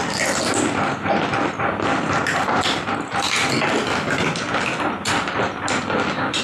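Several people eating pani puri fast: crisp puri shells cracking and crunching, with chewing and slurping, heard as irregular clicks and crackles throughout, the sharpest right at the start.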